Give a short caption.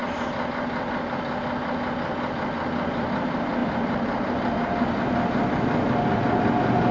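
V100 diesel-hydraulic locomotive's engine running as the locomotive approaches, growing steadily louder as it nears.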